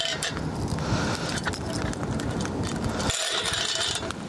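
Steel chain of a campfire tripod rattling and clinking as a small metal kettle is hooked onto it and adjusted, with many quick metallic clicks and brief rings.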